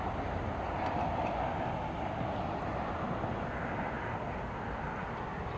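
Distant road traffic, a steady hum that swells slightly about a second in as a vehicle passes.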